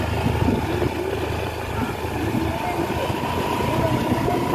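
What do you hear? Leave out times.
Vehicle engine running steadily while driving along, a constant low hum with a faint steady whine above it.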